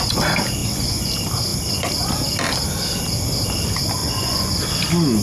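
A steady chorus of night insects chirring in a high band, with a few sharp clicks of plates and cutlery on the table, the loudest about two and a half seconds in.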